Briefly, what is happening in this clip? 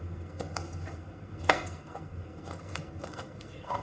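Small kitchen knife slicing a green bell pepper into strips on a plastic cutting board.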